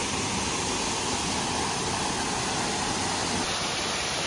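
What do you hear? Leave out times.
Steady rush of a waterfall's water, carrying on across several cuts.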